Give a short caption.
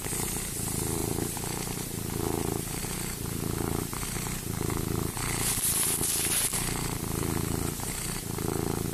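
A seal-point cat purring steadily at close range while it kneads a fleece blanket.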